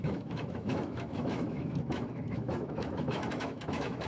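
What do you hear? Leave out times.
Mine train cars rattling and clattering steadily over the rails in a tunnel, a dense run of knocks and jolts from the bumpy ride.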